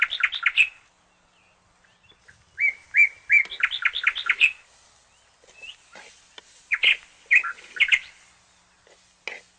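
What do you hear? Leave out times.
A songbird singing: two phrases, each a few even notes running into a fast trill.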